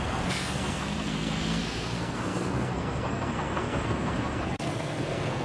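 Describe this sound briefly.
Engines of heavy tank-transporter trucks in a military convoy running on a road.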